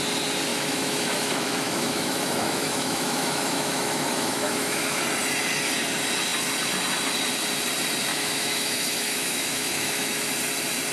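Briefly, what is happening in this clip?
An abrasive disc cutter cutting through steel: a steady, unbroken grinding with a constant hum under it.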